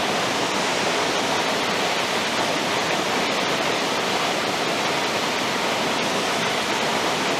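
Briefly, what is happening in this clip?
Curtis Falls, a waterfall pouring into its rock pool, making a constant, even rush of falling water.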